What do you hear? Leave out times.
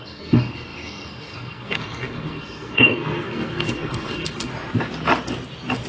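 Pestle in a stone mortar crushing shallots, garlic and coriander seeds.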